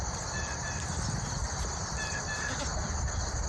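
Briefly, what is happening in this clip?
Goats bleating now and then over a low, uneven rumble of wind on the microphone.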